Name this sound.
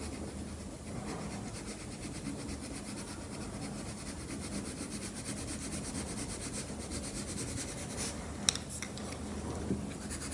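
pencil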